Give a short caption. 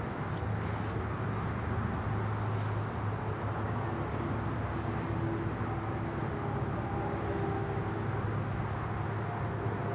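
Steady low engine hum and rumble of airport ground noise, with an aircraft tug towing an Airbus A330 on the taxiway, at an even level throughout.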